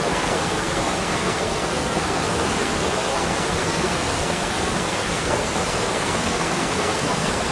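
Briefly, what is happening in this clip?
A 30-metre waterfall falling in a walk-in aviary: a steady rush of water.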